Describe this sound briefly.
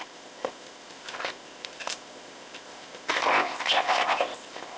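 Crinkling and rustling of packaging as hands handle a phone's battery and take a USB wall charger out of a cardboard box, with small clicks and taps in between.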